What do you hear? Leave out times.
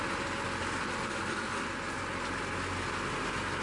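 International Harvester 350 Utility tractor's gasoline engine idling steadily.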